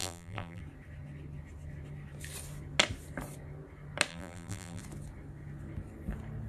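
A few sharp clicks and taps as a paper card and pens are handled and set down on a tabletop, over a steady low hum.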